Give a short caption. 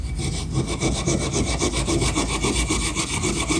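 Quick, steady back-and-forth rubbing strokes by hand on a part of an antique Stanley Bailey No. 27 transitional plane during its clean-up. The rubbing comes in runs broken by short pauses.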